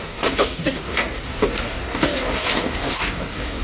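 Heavy fish knife chopping against a wooden chopping block as milk shark is cut up: irregular sharp knocks, roughly two a second.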